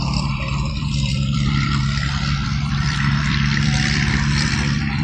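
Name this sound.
engine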